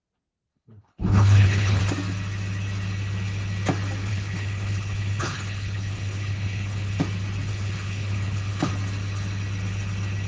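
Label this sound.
circular saw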